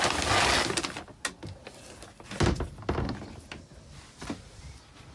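Plastic bag crinkling and rustling for about two seconds, then one loud thump as the helm console's storage compartment door closes a little past two seconds in, followed by a few light clicks of its key lock being turned.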